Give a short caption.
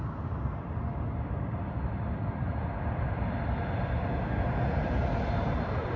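Boeing 747 on landing approach passing low overhead, its four jet engines growing steadily louder.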